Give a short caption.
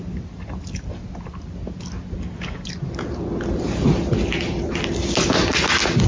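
Crunching and chewing of a tanghulu, a fruit skewer with a hard sugar glaze: faint scattered crunches.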